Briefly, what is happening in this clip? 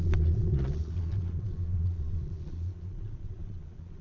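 2017 Honda Civic EX-T's 1.5-litre turbocharged four-cylinder engine pulling away at low speed, heard from inside the cabin.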